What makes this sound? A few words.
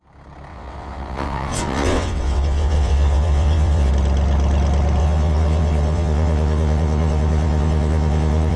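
aircraft engine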